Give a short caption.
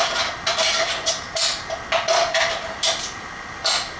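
Thin aluminium drink can being cut by hand along a marked line: irregular crackling clicks and scrapes of the thin metal, coming in short clusters with brief pauses.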